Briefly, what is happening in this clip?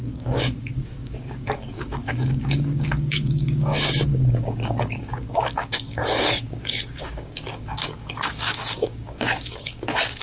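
Close-miked chewing of black-bean-sauce noodles (jjajangmyeon), with many small wet clicks and smacks throughout.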